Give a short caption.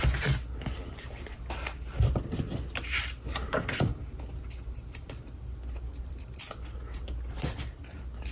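Card-making at a craft table: paper and cardstock being handled, cut and set down, with irregular clicks, taps and rustles.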